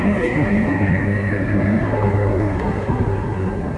If we dont sing along, we wont get caught...
(2 nice guys downstairs, Dusan) in spontaneous sing session